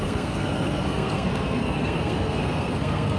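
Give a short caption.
E6-series Komachi shinkansen moving slowly along a station platform, a steady low rumble and hum of the train.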